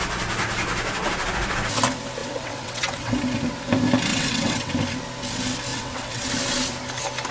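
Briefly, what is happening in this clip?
Stiff paintbrush scrubbing oil paint onto a painting surface in repeated, irregular strokes, a dry rasping hiss with each stroke.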